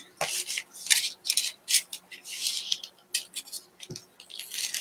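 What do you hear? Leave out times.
Scissors snipping through a thin plastic garbage bag: a faint run of short, irregular snips and crinkles.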